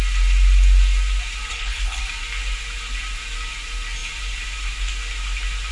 among a collection of clay urns beside a hanok in the Damyang bamboo forest area...2 narrow mouth-piece water jugs...
전라남도, 대한민국